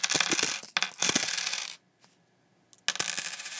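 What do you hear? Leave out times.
Coins clinking and jingling as they spill or are dropped.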